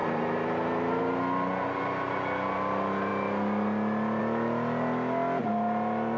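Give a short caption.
Honda NSX GT3 race car's twin-turbo V6, heard from inside the cockpit at racing speed. The engine note climbs and falls through corners, with about half a dozen sharp pitch breaks at gearshifts.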